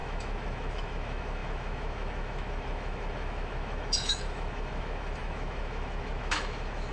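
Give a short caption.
Heavy rotator wrecker's diesel engine running steadily.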